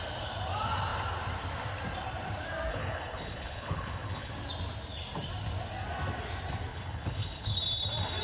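Basketball game in a reverberant gym: a ball bouncing on the court with scattered thumps, over a steady wash of voices. A short high tone sounds about seven and a half seconds in.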